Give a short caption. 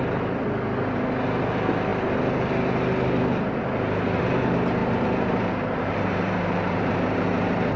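Diesel engine of a Manitou telehandler running under hydraulic load as it lifts and places a concrete panel, its engine note stepping up and down several times. A few light knocks are heard over it.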